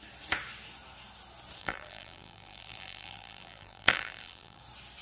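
Kitchen knife cutting shallots on a plastic cutting board. There are three sharp knocks of the blade striking the board, about half a second, two seconds and four seconds in, and the last is the loudest. A few lighter ticks come in between.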